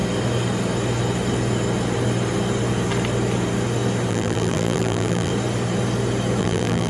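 Steady mechanical hum from the rolled-ice-cream machine's refrigeration unit running under the cold plate, with a faint tick about three seconds in as a cracker is set down on the metal plate.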